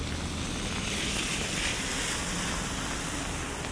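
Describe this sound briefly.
Steady rain falling, with many close raindrop ticks over an even hiss.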